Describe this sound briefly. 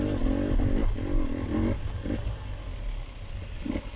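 Off-road motorcycle engine revving hard through mud, its pitch rising and falling.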